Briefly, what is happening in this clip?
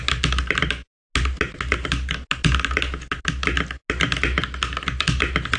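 Continuous typing on a 67% mechanical keyboard with lubed and filmed Gateron Brown tactile switches, Akko Wave ASA-profile keycaps and an EVA-foam-dampened case: a dense stream of keystrokes broken by a few short pauses.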